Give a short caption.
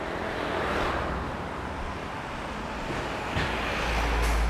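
Road traffic on a multi-lane city avenue: cars passing one after another.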